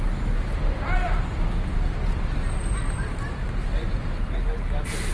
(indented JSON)
{
  "title": "Sec., Donghua St., Beitou Dist., Taipei City - Traffic noise",
  "date": "2012-11-03 10:14:00",
  "latitude": "25.11",
  "longitude": "121.52",
  "altitude": "10",
  "timezone": "Asia/Taipei"
}